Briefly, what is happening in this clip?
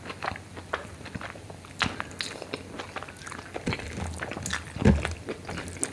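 Close-miked eating: a person chewing and biting mouthfuls of rice with chicken liver and gizzard curry eaten by hand, heard as many short mouth clicks and chews.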